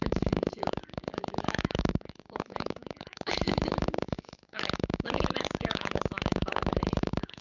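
A woman's voice broken up into a rapid, buzzing stutter, coming in phrases with short gaps, so that the words cannot be made out.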